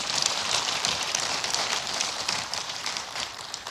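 Congregation applauding, a dense even patter of many hands that fades near the end.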